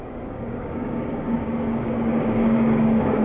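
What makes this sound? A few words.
truck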